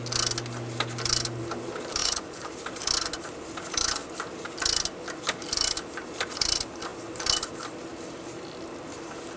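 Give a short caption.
Hand ratchet clicking in repeated back-and-forth strokes as it runs a 1-1/16 inch socket, tightening a threaded oil pressure sender into the engine.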